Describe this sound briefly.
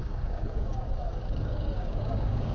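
Busy city street ambience: motor vehicles running close by, with a steady low engine rumble, and indistinct voices of passers-by.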